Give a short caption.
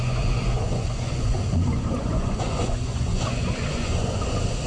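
Underwater audio from a camera housing: a steady low rumble of fast-flowing spring water.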